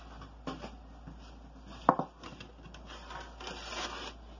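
Cloth being spread and rubbed across a wooden board, with a few light knocks and one sharp knock about two seconds in, then a stretch of fabric rustling.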